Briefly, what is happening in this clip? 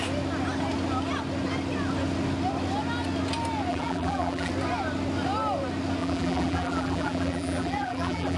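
A steady low hum of fairground ride machinery.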